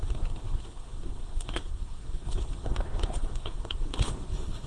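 Scattered light taps and clicks of paper cardstock being handled and positioned by hand on a craft table.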